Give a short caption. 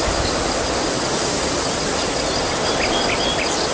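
Open-field ambience: a steady background hiss under a continuous high-pitched insect trill.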